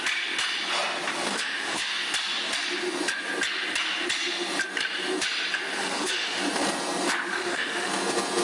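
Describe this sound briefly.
Sharp, repeated knocks of a hand-held block striking the edges of a tall stack of paper sheets to square the stack.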